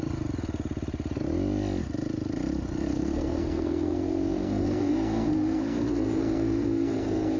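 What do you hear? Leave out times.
KTM SX-F 350's single-cylinder four-stroke engine being ridden hard on a motocross track. It revs up and drops back again and again with throttle and gear changes, heard close up from the handlebars.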